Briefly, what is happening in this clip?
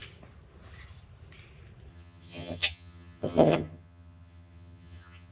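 Cookware and utensils clanking.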